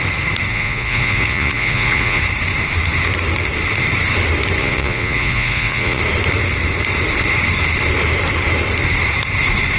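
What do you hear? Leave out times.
Strong wind buffeting the microphone and water rushing and slapping past a windsurf board sailing at speed in 30-knot-plus wind. The rush is steady.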